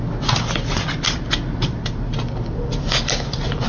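A deck of cards being shuffled by hand: faint, scattered clicks and snaps of cards against each other, the sharpest about a second in and a little past three seconds.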